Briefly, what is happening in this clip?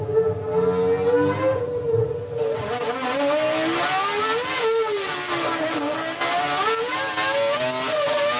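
Renault Formula One racing engine running at high revs.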